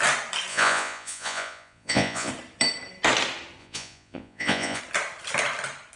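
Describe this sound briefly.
Dishes and utensils clattering and scraping in the kitchen, with several sharp clinks that ring briefly.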